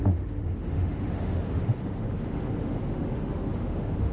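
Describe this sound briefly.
Jeep engine running under load with a steady low rumble and a slightly wavering engine note, towing a stuck vehicle through soft sand on a kinetic rope.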